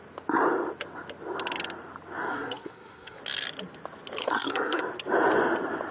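Repeated heavy breaths close to the microphone, about one a second, with a few sharp metal clicks and taps from the tool being turned against the rear brake caliper piston to wind it back in.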